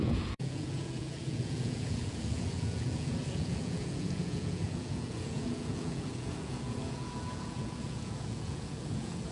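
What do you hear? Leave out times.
Outdoor ambience picked up by a smartphone's microphone: a steady low rumbling noise with wind buffeting the mic.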